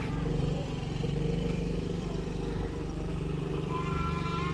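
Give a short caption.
Small motor scooter engine running steadily as the scooter rides off.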